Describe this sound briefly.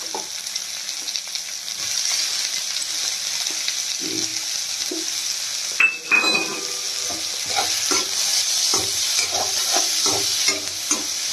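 Chopped onion, green chilli and diced capsicum sizzling in hot mustard oil in a kadhai over high heat. A slotted spatula stirs the vegetables, scraping and tapping against the pan.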